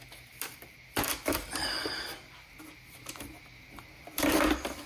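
Audi RS6 plastic engine cover being pulled off its mounts: two sharp knocks about a second in, a short rubbing after them, then a louder cluster of knocks and pops near the end.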